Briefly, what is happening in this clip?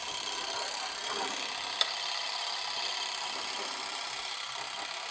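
Clicks and knocks as a Super 8 film cartridge is pushed into a Canon Super 8 movie camera and the cartridge door is shut, with one short burst of motor whir between them.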